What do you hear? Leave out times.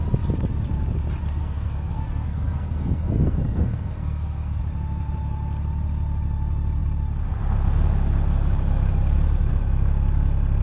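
A 2008 Honda Gold Wing's flat-six engine running at low road speed.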